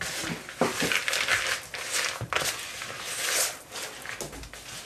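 Spatula stirring and scraping thick cookie dough studded with chocolate chunks around a plastic mixing bowl, in irregular strokes with a few sharp knocks against the bowl.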